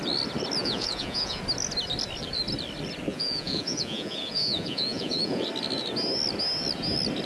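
Songbirds chirping and twittering continuously in quick, high, gliding notes, over a steady low rumbling noise.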